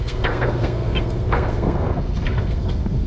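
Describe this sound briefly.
Party fishing boat's diesel engine running steadily, a low drone, with wind buffeting the microphone.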